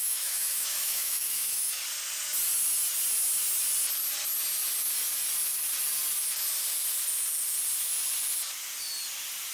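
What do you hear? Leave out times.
Rust being stripped from the tricycle's steel frame tube with a spinning abrasive tool.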